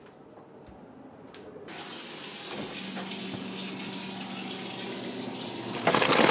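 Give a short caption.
Steady rushing hiss with a low hum, the sound of the open freezer compartment of a side-by-side refrigerator.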